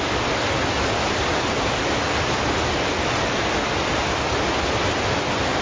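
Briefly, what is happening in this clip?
Steady, loud rushing noise without tones or rhythm.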